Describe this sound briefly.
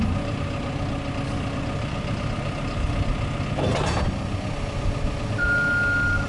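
Caterpillar 420E backhoe loader running as it moves, its diesel engine steady.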